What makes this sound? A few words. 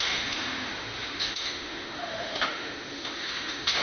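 panel cover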